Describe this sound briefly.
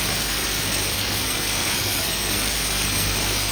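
Steady running noise of an automatic hinge assembly machine: a constant low hum under an even hiss, with no distinct clacks or strikes standing out.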